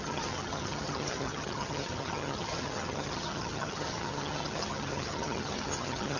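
Water running and pouring steadily, without a break, as during cleaning with water.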